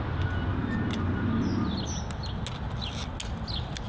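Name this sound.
fingerboard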